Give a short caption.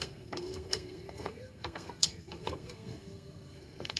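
Irregular light metallic clicks and taps from a screwdriver working the adjuster through the access hole of a Honda ATV front drum brake, with a few sharper knocks and a faint wavering tone underneath.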